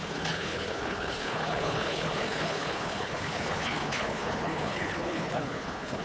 Soundscapes > Urban
20251114 CarreteraCarmelCarrerCalderoBarca Cars Voices Commercial Noisy
Urban Ambience Recording in collab with Coves del Cimany High School, Barcelona, November 2026. Using a Zoom H-1 Recorder.
Cars, Commercial